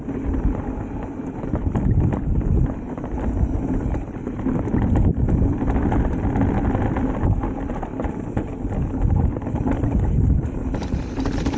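Electric mountain bike riding down a dirt downhill trail: tyres rumbling over the ground, with frequent knocks and rattles from the bike over bumps and wind buffeting the microphone.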